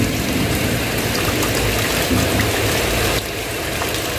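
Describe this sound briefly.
Steady heavy rain falling on a roof and the ground, a continuous even hiss, with a low rumble underneath that swells and fades.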